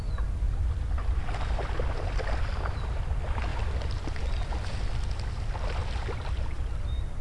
Strömbäck Kont nature reserve. Lake scene.
Nesting gulls. Birds washing. Sea and a plane is keynote in background. Talking in background. Group kaving Fika. Rode NT4